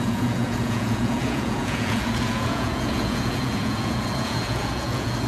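Battery-powered ride-on toy jeep driving on a tiled floor: a steady whir from its small electric gear motors with the rumble of its hard plastic wheels.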